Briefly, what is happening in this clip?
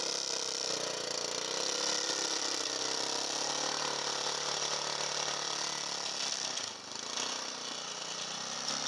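Small engine of a homemade all-wheel-drive Leshy 2x2M motorcycle running as it is ridden through deep snow, buzzing steadily and rising and falling with the throttle.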